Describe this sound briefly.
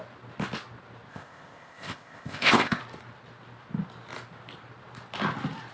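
Plastic parcel wrapping crinkling and tearing in short, irregular bursts as it is cut and pulled open.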